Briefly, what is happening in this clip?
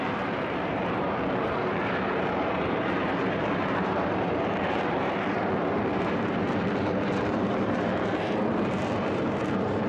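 Loud jet engine noise from an F-35 fighter jet in flight.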